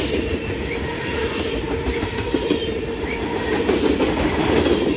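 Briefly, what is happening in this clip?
Freight train cars rolling past close by: steel wheels clicking over rail joints under a steady rumble, with a steady squeal from the wheels.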